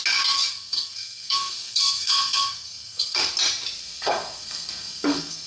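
Metal spoon scraping and knocking against the inside of an aluminium pressure cooker while stirring spice masala frying on a high flame, with a faint sizzle underneath. The strokes come quickly at first and thin out over the second half.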